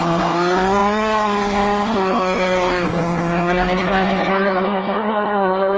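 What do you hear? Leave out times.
Audi Sport Quattro E2's turbocharged five-cylinder engine running hard as the car is driven around the track, its note rising and falling with the throttle.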